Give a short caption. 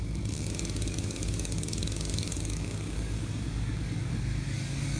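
Chainsaw running while felling a large tree: the engine holds steady.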